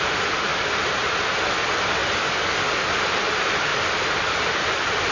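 Heavy rain pouring down steadily: an even, unbroken hiss.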